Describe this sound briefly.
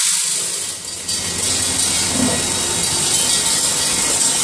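Hardware weighing and packing machine running.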